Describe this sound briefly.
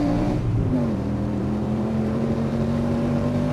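5.2-litre V10 in a manual-swapped C5 Audi S6 accelerating through the gears.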